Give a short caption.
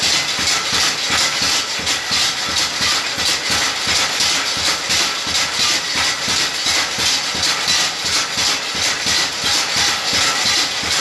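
Motor-driven chilli pounding machine running.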